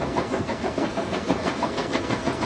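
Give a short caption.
Steam-hauled passenger train running on curving track, its wheels clattering steadily on the rails.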